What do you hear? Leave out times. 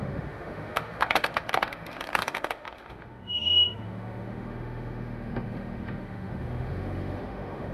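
A car's engine running at low speed as the car creeps forward.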